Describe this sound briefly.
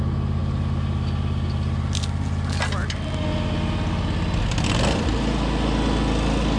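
Ventrac compact tractor engine running steadily.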